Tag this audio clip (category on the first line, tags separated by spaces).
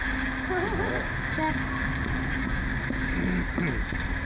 Soundscapes > Nature
soundscape phenological-recording data-to-sound weather-data sound-installation modified-soundscape nature field-recording artistic-intervention natural-soundscape alice-holt-forest raspberry-pi Dendrophone